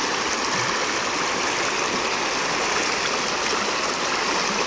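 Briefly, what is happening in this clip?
A small river's current flowing steadily, a continuous rushing and rippling of water.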